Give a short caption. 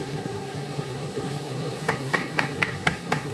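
Steady frying noise from a large kadai of hot oil over a gas burner.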